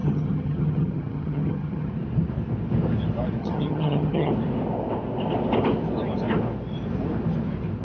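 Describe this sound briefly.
Inside a moving train carriage: the steady low rumble of the train running along the rails.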